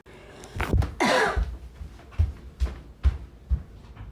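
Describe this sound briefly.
Knocks, bumps and rustling of things being handled.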